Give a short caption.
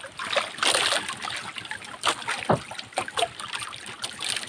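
Water lapping against an outrigger boat's hull with scattered small knocks.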